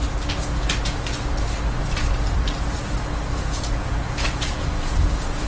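Newspaper rustling and crinkling under two wrestling dachshund puppies, with scattered short scratches and ticks from their paws and claws.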